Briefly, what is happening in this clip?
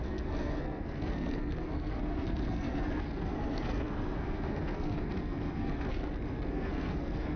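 Wind noise on the microphone and tyre rumble on asphalt while riding a personal electric vehicle, with a steady low hum throughout.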